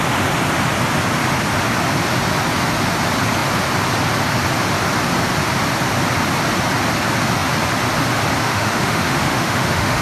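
Water rushing steadily over a river's rock cascade and weir, a constant even noise with no breaks.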